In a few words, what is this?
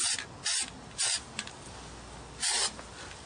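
spray paint can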